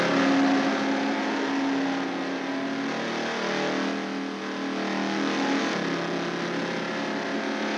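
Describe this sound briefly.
Motorcycle engine accelerating.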